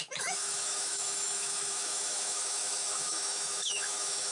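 Food processor motor starting after a couple of clicks and then running at a steady speed with a constant hum, puréeing the soaked-cashew cheesecake filling. Two short high squeaks sound near the end.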